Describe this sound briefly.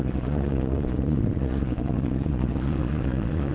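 Motocross bike engine running steadily at low speed, heard close up through the rider's helmet camera.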